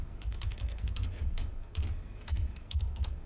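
Computer keyboard typing: a run of irregular keystroke clicks with short pauses, as a command line is edited in a terminal.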